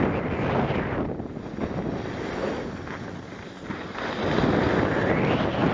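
Wind rushing over an action camera's microphone, mixed with skis hissing and scraping over groomed snow while the skier turns downhill. The rush eases about a second in and swells again past the middle.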